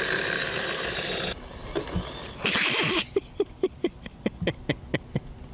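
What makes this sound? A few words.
lawn mower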